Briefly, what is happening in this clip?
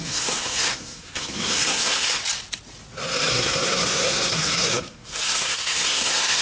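A child crawling on a tiled kitchen floor: knees, hands and clothing rub and scrape against the floor in about five long noisy strokes with short pauses between them.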